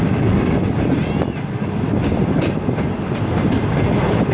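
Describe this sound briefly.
Wheels of a 25B passenger coach clattering over rail joints and yard switches at moderate speed, heard from aboard the coach: a continuous run of irregular knocks.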